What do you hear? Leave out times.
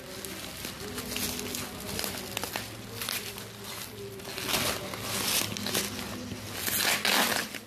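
Plastic wrap and paper packaging crinkling and rustling in irregular bursts as they are pulled open by hand.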